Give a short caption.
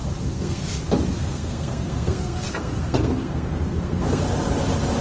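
Leafy greens stir-fried in a steel wok over a gas burner: a steady burner rush with sizzling, and a few sharp clacks of the metal ladle against the wok.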